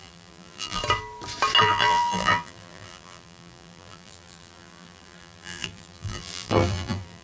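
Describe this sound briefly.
Hand-tool handling: a metal speed square and a length of timber knocking and clinking as they are set against each other, with short pencil scratches while marking the wood.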